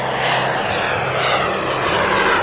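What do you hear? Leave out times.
JetCat P400 Pro model turbine of a large scale Fiat G.91 RC jet running hard in flight, a whooshing jet roar with a sweeping, phasing quality as it passes.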